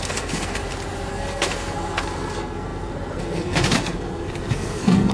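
420B bag packing machine running with a steady hum, over which plastic-film bags crinkle and knock as they are handled, a few sharper clicks standing out about one and a half seconds in, near four seconds and near five seconds.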